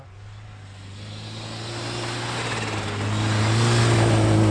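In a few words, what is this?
rally car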